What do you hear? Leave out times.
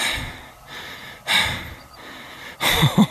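A man breathing hard.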